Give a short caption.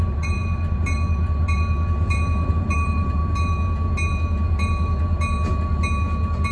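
Soo Line 700 diesel locomotive's engine running with a steady low rumble as the unit rolls slowly up and past.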